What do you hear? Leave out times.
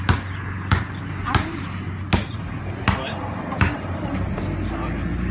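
A basketball dribbled on a concrete driveway.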